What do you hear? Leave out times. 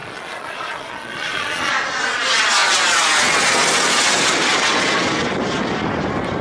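Radio-controlled Viper model jet flying past.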